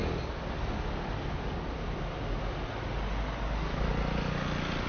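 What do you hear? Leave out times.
Road traffic on a city street: a steady rumble of passing cars.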